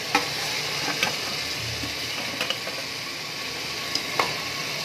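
Spiced masala paste sizzling steadily in hot oil in a pressure cooker as mutton pieces are tipped in, with a few sharp metal clicks of spatula and plate against the pot.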